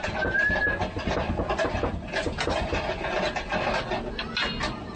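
Spoons and forks clinking and scraping against plates and a metal bowl of rice as food is served and eaten: many small irregular knocks, with a louder clatter near the end, over a steady low hum.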